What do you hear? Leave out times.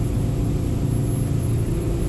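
Boat engine running steadily under way, heard at the helm, while the owner hunts a vibration that changes with the trim-tab setting.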